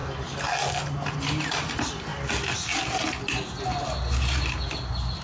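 Cap and paper or plastic seal being worked off a plastic motor oil jug over the funnel: a string of sharp crinkles, scrapes and clicks.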